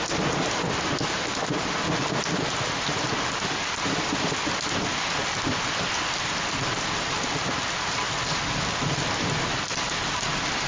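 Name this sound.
thunderstorm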